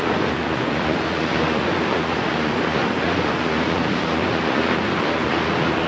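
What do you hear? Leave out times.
Wind buffeting the camcorder microphone on a moving boat, over the steady drone of the boat's engine and water rushing past the hull.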